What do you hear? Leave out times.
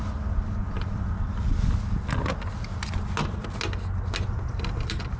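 A handful of sharp clicks and taps as a small spirit level and a new cam cleat are handled against the sailboat's mast, over a steady low hum.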